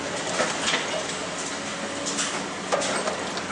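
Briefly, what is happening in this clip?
Caterpillar 320D excavator with a long-reach demolition front running steadily as its crusher jaws bite into a concrete wall.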